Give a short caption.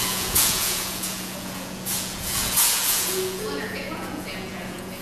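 Claw machine in play: a steady hum runs under a few clicks and knocks as the claw is steered over the plush prizes.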